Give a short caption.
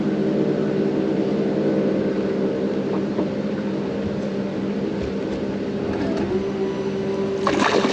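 Electric trolling motor running at a steady speed, a constant multi-pitched hum. A few brief clicks and rattles sound over it.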